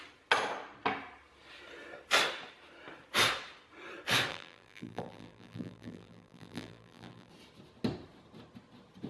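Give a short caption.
Hands working with a scrap of plasterboard and hand tools at a wall.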